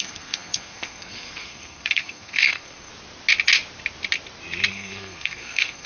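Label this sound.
tools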